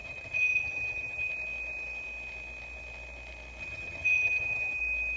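A small hand-held chime struck twice, about four seconds apart, each strike ringing one high, clear tone that fades slowly, over a low steady hum.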